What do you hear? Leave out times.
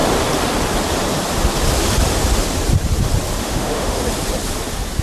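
Surf washing on a beach in a steady hiss, with wind buffeting the microphone.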